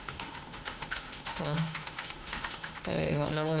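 Computer keyboard keys being typed in quick, irregular clicks while values are entered in a software dialog. A short hum of voice comes about one and a half seconds in, and speech starts near the end.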